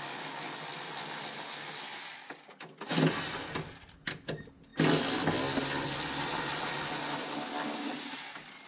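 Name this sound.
cordless ratchet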